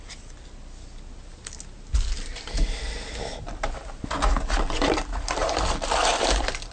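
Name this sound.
card pack wrapper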